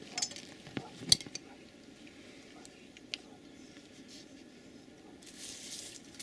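Small clicks and rustling close to the microphone, with one sharp click about a second in and a short stretch of rustling about five and a half seconds in.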